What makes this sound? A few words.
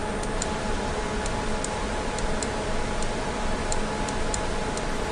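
computer mouse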